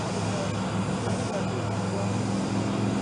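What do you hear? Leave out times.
Motorcade of vans and SUVs driving past, engines running and tyres on tarmac.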